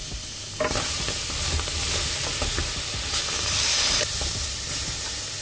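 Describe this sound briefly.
Okra sizzling as it fries in an aluminium pot, stirred with a wooden spatula.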